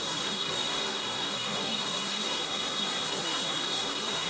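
A steady rushing hiss of running water, as from a shower running, with no change.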